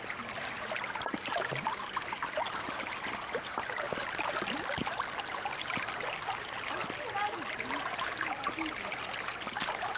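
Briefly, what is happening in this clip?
Shallow creek running over rocks, with scattered knocks and splashes of boots wading through the water and stepping on stones.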